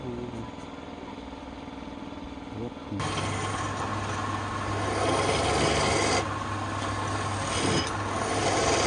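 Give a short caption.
Wood lathe turning a wooden spindle while a hand-held turning chisel cuts it, a dense rasping scrape over a steady motor hum.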